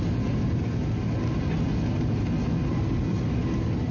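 Cabin noise of a Boeing 737-800 rolling on the runway: its CFM56 engines running with a loud, steady low rumble.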